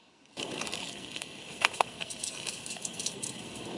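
After a brief moment of silence, faint outdoor ambience with light scuffing on dry gravelly ground and two sharp clicks close together about two seconds in.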